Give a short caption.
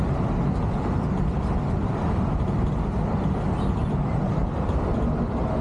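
Steady low drone of a Volvo B11R coach cruising on a highway, heard from inside the front cabin. The rear-mounted six-cylinder diesel hums under a continuous rush of tyre and road noise.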